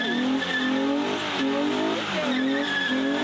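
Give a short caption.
A car spinning its tyres under power: the engine revs in repeated surges.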